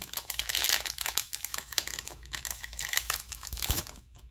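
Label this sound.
foil wrapper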